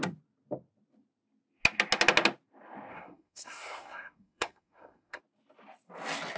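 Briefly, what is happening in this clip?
Small magnetic balls clicking and rattling against one another as they are handled and snapped into place. The clicks come in bursts with silent pauses between.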